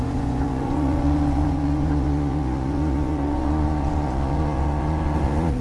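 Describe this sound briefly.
Pilot boat's engines running at speed.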